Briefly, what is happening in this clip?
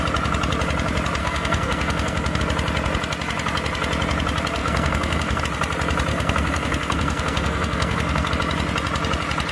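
Kubota tractor's diesel engine running steadily at a constant speed.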